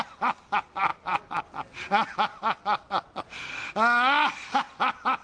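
A man laughing hard from a film clip, in quick repeated 'ha' bursts about four a second, with one longer wavering laugh about three and a half seconds in.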